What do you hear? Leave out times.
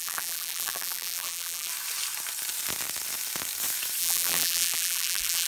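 Salmon fillet sizzling and spattering in hot vegetable oil in a cast-iron skillet. Scattered clicks and scrapes of a slotted metal spatula work it loose from the pan.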